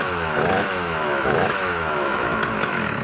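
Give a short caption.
Small two-stroke chainsaw engine running at high speed.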